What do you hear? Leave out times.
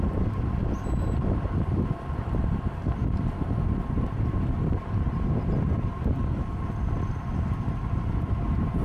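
Wind rushing over a moving bicycle-mounted camera's microphone while riding: a heavy, gusty low rumble.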